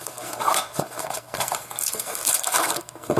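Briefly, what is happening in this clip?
Trading-card packaging being opened by hand: a plastic wrapper crinkling and tearing, with irregular crackles and rustles.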